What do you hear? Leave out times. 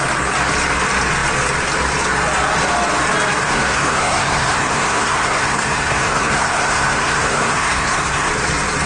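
Concert audience applauding steadily, with some voices in the crowd.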